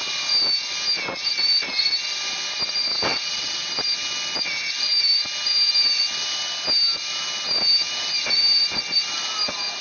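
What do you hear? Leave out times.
Bandsaw running, its blade cutting through a sheet of Micarta to free knife scales: a steady high whine over a hiss, with many small ticks. The whine dips briefly in pitch a few times.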